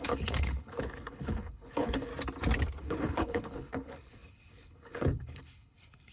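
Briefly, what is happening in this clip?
Irregular rubbing, clinking and knocks of hands working seatbelt hardware and its buckle at a car seat.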